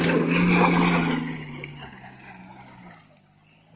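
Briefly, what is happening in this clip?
Maruti Suzuki Omni van's small three-cylinder petrol engine pulling under load up a muddy track, loudest as the van passes close.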